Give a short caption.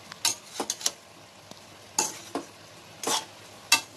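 Metal spatula scraping and knocking against a metal kadai while boiled basmati rice is folded into chicken gravy. There are about a dozen short strokes at an uneven pace.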